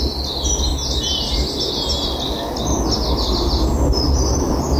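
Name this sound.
songbird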